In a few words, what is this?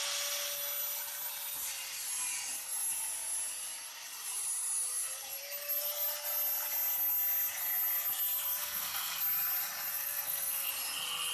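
angle grinder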